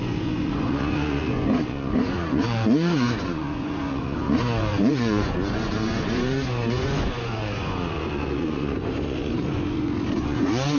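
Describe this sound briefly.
Dirt bike engine running under way, heard from the bike itself, its pitch rising and falling again and again as the throttle opens and closes.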